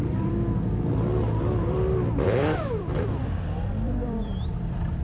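Engine of a Suzuki-based off-road prototype buggy running under load, revved up and down repeatedly, with a louder surge about two seconds in.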